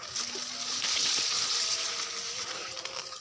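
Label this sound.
grass leaves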